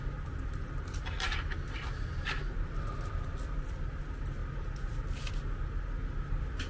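Small metal bolts clinking as they are handled, a few scattered sharp metallic ticks over a steady low background hum.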